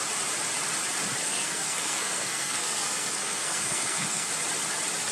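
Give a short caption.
Steady outdoor background noise: an even hiss across the range with a brighter, high, steady band, unchanging throughout and with no distinct bird calls.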